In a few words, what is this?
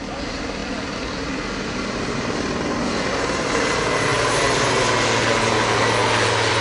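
engine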